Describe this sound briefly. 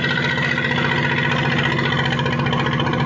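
Engine of a motorized wooden sampan running steadily as the boat crosses the river, its tone changing abruptly a few times.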